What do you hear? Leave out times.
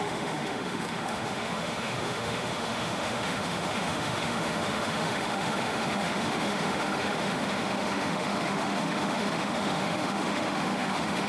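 Steady road and engine noise of a car driving along a highway, heard from inside the car.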